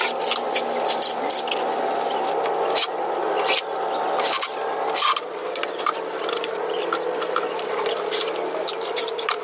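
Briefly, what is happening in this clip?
Hands working on a wooden pallet-wood frame on a workbench: irregular scratching, rubbing and light knocks, over a steady faint hum.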